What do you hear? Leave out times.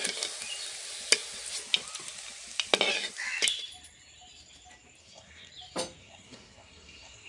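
Rice vadas sizzling as they deep-fry in hot oil. A metal spoon stirs and knocks against the pan several times, and a few of the knocks ring briefly.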